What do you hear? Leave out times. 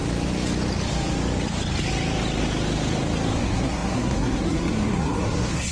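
Rental go-kart's 9 hp engine running at racing speed.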